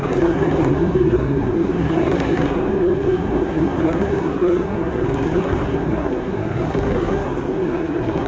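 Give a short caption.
British Rail Class 37 diesel locomotive running light engine, with a steady engine hum that fades as it draws away.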